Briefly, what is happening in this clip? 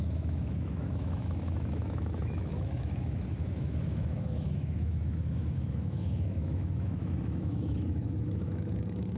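Motorcycles, mostly big V-twin touring bikes, rumbling past in a steady stream.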